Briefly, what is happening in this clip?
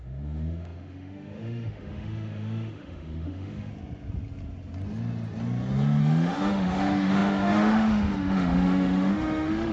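Suzuki Jimny engine revving off-road, its pitch rising and falling in short pulls.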